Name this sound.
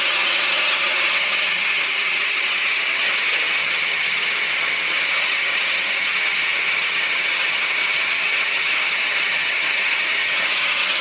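angle grinder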